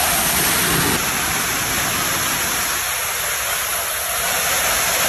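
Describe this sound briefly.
Bhagsunag waterfall and its stream in spate after a cloudburst.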